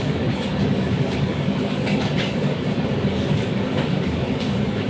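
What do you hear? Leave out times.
Wooden spoon stirring soup in a pot, with a few light knocks against the pot over a steady rumbling hiss.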